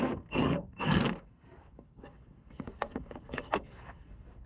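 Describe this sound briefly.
Metal tool work on a nut on top of the gearbox: a deep socket on a long bar scrapes and clanks in a series of short strokes, with scattered clicks between them.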